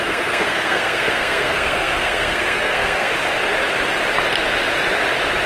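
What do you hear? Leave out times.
Steady rush of water pouring over the reservoir's dam spillway.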